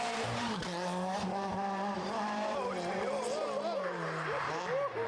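Peugeot 106 rally car's engine under hard throttle as it drives past and pulls away, pitch holding high then dipping and rising again with lifts and gear changes near the end.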